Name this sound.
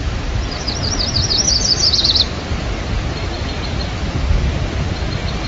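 songbird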